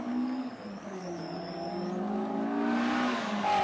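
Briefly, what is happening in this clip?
Peugeot 106 rally car's four-cylinder petrol engine, driven hard: the revs climb and drop again and again as the car accelerates, changes gear and lifts off for corners.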